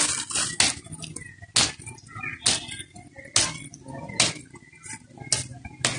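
Hands slapping and patting a lump of wet clay into shape, about seven sharp slaps at roughly one a second.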